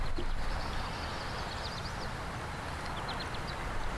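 Outdoor river ambience: wind rumbles unevenly on the microphone, loudest at the start, with clusters of faint, quick, high bird chirps.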